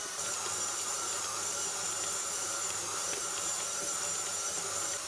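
KitchenAid Classic stand mixer running at slow speed, its motor giving a steady hum as the beater works almond shortbread dough in the steel bowl. A thin high whine comes in about half a second in and drops out shortly before the end.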